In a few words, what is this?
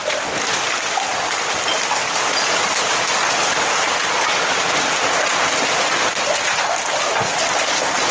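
rain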